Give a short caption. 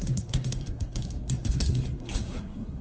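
Typing on a computer keyboard: irregular runs of keystrokes with short pauses, over a low steady hum.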